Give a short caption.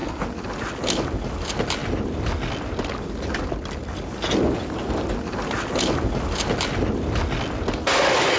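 Advancing lava flow on Etna: a low rumble with scattered sharp cracks and clinks as the cooling crust breaks and tumbles, with the characteristic sound of breaking glass.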